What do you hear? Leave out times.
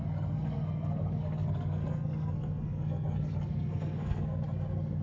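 Ticon 30 sailboat under way.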